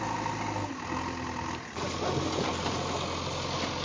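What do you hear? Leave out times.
JCB 3DX backhoe loader's diesel engine running steadily as the machine works, pushing its front bucket through dry grass and soil.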